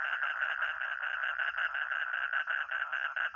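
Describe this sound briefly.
A frog or toad calling: a few short notes.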